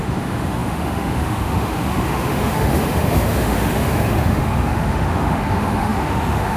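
Road traffic at an intersection: cars passing close by, the sound swelling somewhat from about two and a half seconds in as vehicles cross near the microphone.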